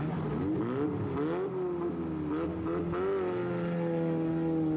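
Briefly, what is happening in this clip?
Several four-cylinder demolition derby cars' engines running and revving at once, rising and falling in pitch as the cars push each other.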